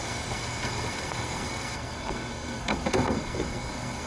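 A screwdriver and a plastic licence-plate frame being worked loose from a truck's rear bumper. There is a click at the start, then a handful of sharp clicks and ticks in the second half, over a faint steady hum.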